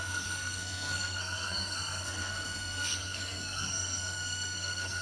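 Automatic circular saw cutting machine running, its blade cutting copper tube with a steady high-pitched whine over a low motor hum. A brief tick about three seconds in.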